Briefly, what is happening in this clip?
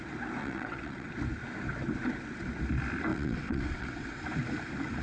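Wind buffeting the microphone and water rushing along the hull of a Farr 280 racing keelboat under sail, with scattered knocks and rattles from lines and deck gear.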